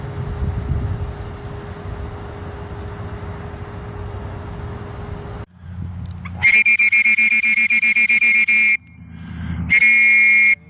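Wind rumbling on the microphone with a faint steady hum for about six seconds. Then, after a sudden cut, a loud horn-like tone sounds in rapid pulses for about two seconds, and again briefly a second later.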